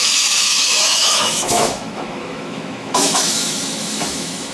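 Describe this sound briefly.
CNC milling machine with a rotary fourth axis machining a brass part.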